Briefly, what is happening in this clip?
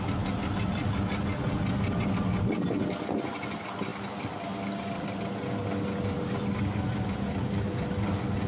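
A boat engine running steadily with a low hum.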